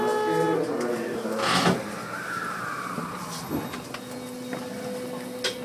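Electric subway train pulling away from a station, heard from the cab. A run of stepped tones sounds at the start and a short burst of hiss comes about one and a half seconds in. Then a whine rises and falls and settles into a steady electric hum as the train gets moving.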